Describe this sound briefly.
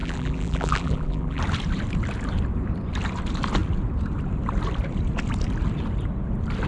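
Legs wading slowly through shallow estuary water: irregular sloshing and splashing of steps, over a low rumble of wind on the microphone.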